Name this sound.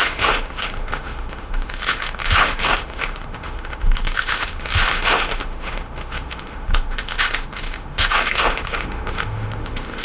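card pack wrapper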